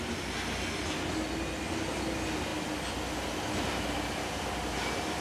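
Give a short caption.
Pt47 steam locomotive and its passenger coaches rolling slowly past at close range as the train arrives. A steady rumble grows slightly louder, with a wavering tone and faint clicks of the wheels over the rail joints.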